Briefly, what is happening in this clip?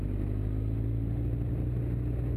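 Suzuki GSX-R1000 inline-four engine heard from a helmet camera as the bike rides a rough gravel track. Its note rises and falls gently with the throttle.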